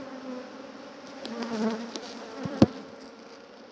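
Honey bees buzzing around an opened hive, with a wavering hum from a bee flying close by about halfway through. A single sharp knock comes a little before the three-second mark.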